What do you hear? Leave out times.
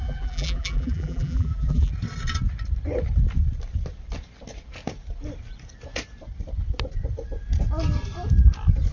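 Chickens clucking.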